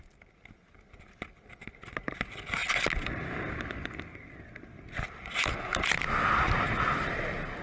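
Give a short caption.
Wind rushing over a camera slung beneath a flying kite, swelling and easing with the gusts. It is broken at irregular moments by a dozen or so sharp cracks and rattles from the kite rig.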